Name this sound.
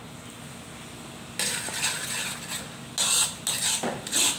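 spoon in wok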